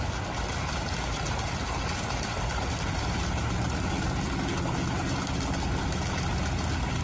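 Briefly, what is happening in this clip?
Garden fountain jets splashing into a pool.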